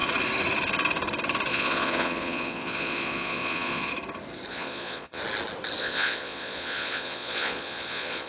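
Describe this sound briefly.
A gouge cutting the inside wall of a segmented wooden bowl blank spinning on a wood lathe: a steady hissing scrape of shavings being cut, with steady tones underneath.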